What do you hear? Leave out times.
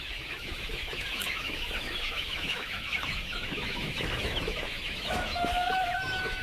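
A crowd of young Darag chicks peeping continuously as they flock to a feeder being filled.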